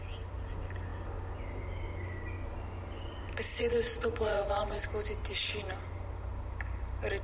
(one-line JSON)
{"title": "desk, mladinska, maribor - spoken words, stream, radio aporee", "date": "2014-07-02 10:19:00", "description": "reading last words of this long text, listening ending moment, just before sending ...", "latitude": "46.56", "longitude": "15.65", "altitude": "285", "timezone": "Europe/Ljubljana"}